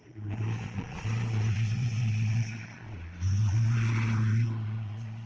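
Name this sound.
SUV engine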